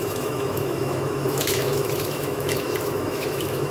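Creamy pasta sliding out of a nonstick pan and dropping into a ceramic baking dish, with a few light scrapes of a utensil against the pan, over a steady low hum.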